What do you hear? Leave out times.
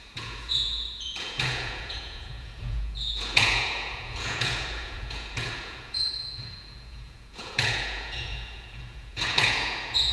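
Squash rally: the ball cracking sharply off the rackets and the walls of the court in quick, irregular succession, with short high squeaks from players' shoes on the wooden floor, all echoing in the enclosed court.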